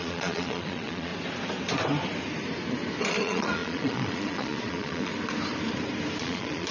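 Kitchen cookware handling over a steady low hum: a few light knocks and clatters, with the loudest rattle of utensils against dishes or the pan about three seconds in.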